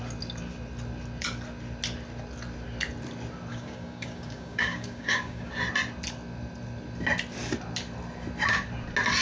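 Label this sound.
spoon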